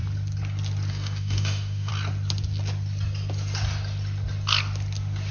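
Caique parrots playing with a plush toy: scattered small clicks and scuffs of beaks biting and tugging at the fabric, with a few brief sharper sounds, the loudest about three-quarters of the way through, over a steady low hum.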